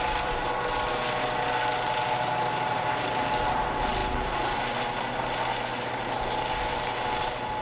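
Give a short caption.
Airbus H135 P3 helicopter climbing away after take-off, its twin Pratt & Whitney PW206B3 turboshaft engines and rotors running at take-off power: a steady whine over rotor noise. The high-pitched part fades a little as it moves off.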